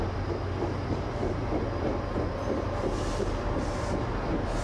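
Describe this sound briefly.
A passenger train passing close by, with loud, continuous wheel-on-rail noise and a low rumble.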